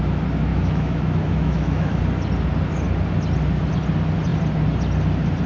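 Steady low hum of an idling car engine, unchanging throughout, over street noise.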